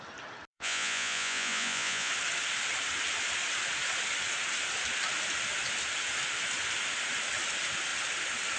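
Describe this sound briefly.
Heavy rain pouring down steadily as a dense, even hiss.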